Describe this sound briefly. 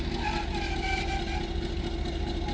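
Heritage mixed train hauled by a diesel locomotive running past: a loud, steady rumble of engine and wheels on the rails.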